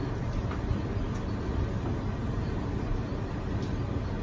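Steady low rumble of background noise, with a few faint, brief clicks.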